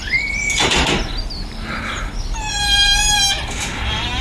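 A powered Ricon wheelchair lift at a van's rear doors unfolding its platform: a clunk about a second in, then a low motor hum. A high, steady whine lasting about a second comes near the middle.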